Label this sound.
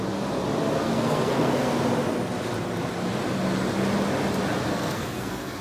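truck engine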